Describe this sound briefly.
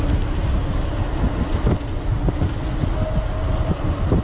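Wind buffeting the microphone of a mountain bike descending a paved road at speed, with clicks and rattles of the bike running over cracked asphalt.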